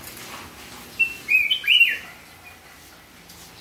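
A caged cang jambul, a crested bulbul-type songbird, sings one short whistled phrase of a few quick notes about a second in, the last note sliding up and then down.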